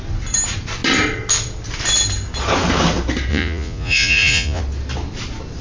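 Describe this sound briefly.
Metal tools and bicycle parts clinking and knocking as they are handled.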